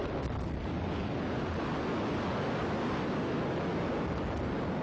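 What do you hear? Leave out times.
A steady loud rushing noise with no separate bangs: wind and handling noise buffeting the microphone of a handheld camera on the move.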